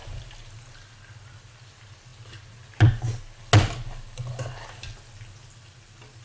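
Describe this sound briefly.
Cooking utensils scraping and knocking against a non-stick frying pan as fried prawn shells are scooped out.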